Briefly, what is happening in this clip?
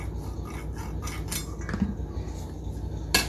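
Light clinks and taps of a kitchen knife and a stainless steel mixing bowl while a raw chicken is tied with twine.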